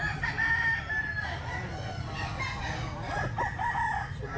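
Several gamecock roosters crowing, their long calls overlapping at different pitches, over a steady low rumble.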